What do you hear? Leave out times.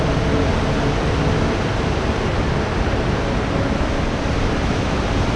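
Whitewater rapids rushing over rocks: a loud, steady wash of water noise.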